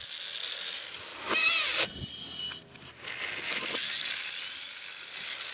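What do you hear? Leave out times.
Power drill driving screws into a wooden board.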